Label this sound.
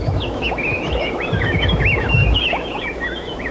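birds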